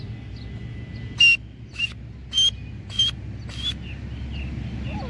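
Grey francolin calling: five loud, sharp notes about half a second apart, each a little higher-pitched than the last, followed by a few softer notes.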